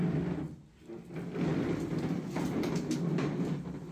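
Loud, indistinct murmur of several people in a crowded room, with a few sharp clicks in the second half.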